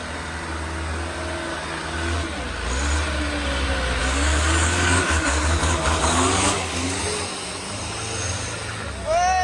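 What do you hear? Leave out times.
Diesel truck engines working hard up a steep climb.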